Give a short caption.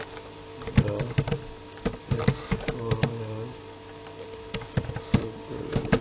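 Computer keyboard typing in bursts of rapid keystrokes with short pauses between, over a faint steady hum.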